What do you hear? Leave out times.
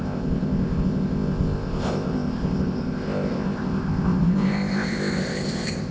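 A steady low mechanical hum, like an engine running.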